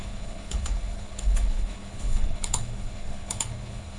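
Computer mouse and keyboard clicks at a desk: about four quick pairs of sharp clicks, roughly a second apart, over a faint steady electrical hum.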